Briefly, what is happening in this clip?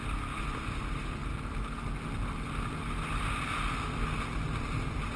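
Quad bike (ATV) engine running under way on a gravel track, its revs rising and falling over and over with the throttle, with wind buffeting the microphone.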